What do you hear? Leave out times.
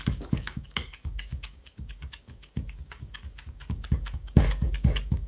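Buttery cookie-crumb crust being tamped down into a stainless steel ring mould with a plastic-wrapped tamper.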